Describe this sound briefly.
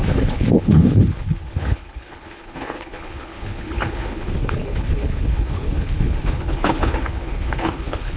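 Rocky Mountain 790 MSL full-suspension mountain bike descending dirt singletrack: a steady rush of wind and tyre noise with the bike's frame and chain rattling and knocking over bumps.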